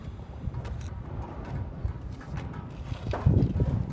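Steel hand trowel working wet cement mortar: scattered soft scrapes and knocks, with a louder scrape near the end.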